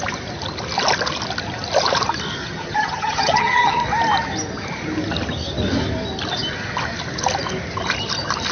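Pond water trickling and splashing, with many small splashes and clicks throughout. A short bird call sounds about four seconds in.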